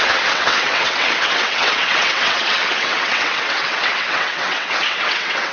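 Audience applauding: dense, steady clapping from many people that eases slightly near the end.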